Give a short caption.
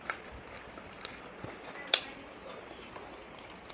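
A person eating chicken wings in curry: scattered short wet smacks and clicks of chewing and mouth sounds.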